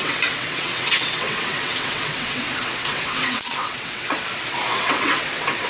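A cat playing on a tile floor: irregular clicks, taps and scratchy scuffs of its claws and paws on the tiles and of the toy strip being batted along, the sharpest click about three and a half seconds in.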